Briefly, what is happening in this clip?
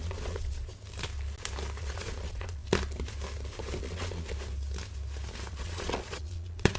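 Reformed gym chalk blocks crushed and squeezed by hand in a tray of loose chalk powder: continuous dry crunching and crumbling, with frequent sharp cracks as chunks break apart. A steady low hum runs underneath.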